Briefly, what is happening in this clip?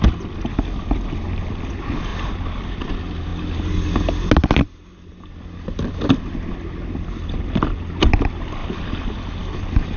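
Yamaha FX HO jet ski running at a steady low speed, its engine a constant low hum under water sloshing along the hull. A few sharp knocks and clunks from handling the fish cooler box on the back.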